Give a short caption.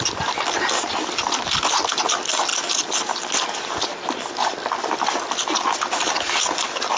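A litter of Shar-Pei puppies nursing from their mother: a dense, continuous run of wet suckling and smacking clicks.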